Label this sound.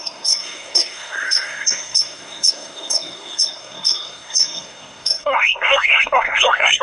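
guinea pig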